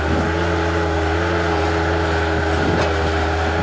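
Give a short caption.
Bobcat 763 skid-steer loader's diesel engine running steadily under load while digging a ditch.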